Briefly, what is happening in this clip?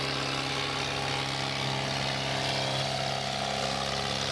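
SAME Corsaro 70 tractor's diesel engine running at steady revs as it pulls a loaded trailer past.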